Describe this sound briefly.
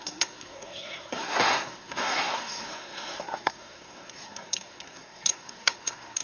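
Light metallic clicks and taps as transmission parts are handled and fitted into a motorcycle engine crankcase half.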